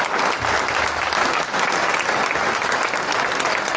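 A large seated crowd applauding, many hands clapping in a steady, dense patter.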